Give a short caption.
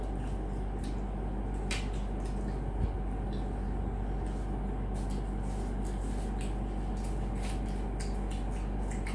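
Two people eating egg rolls: scattered small clicks and soft squishing sounds of chewing and handling the rolls, over a steady low hum.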